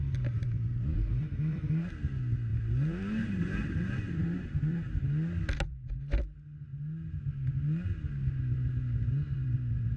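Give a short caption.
Snowmobile engine running at a steady speed.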